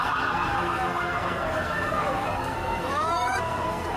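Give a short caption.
Several emergency vehicle sirens sounding at once.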